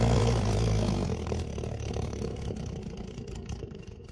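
Homemade valveless jam jar pulse jet, a small glass mason jar with a 14 mm hole in its lid, lighting suddenly and running with a loud, low buzz that eases off gradually as it burns.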